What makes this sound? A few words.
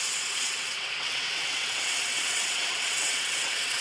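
belt sander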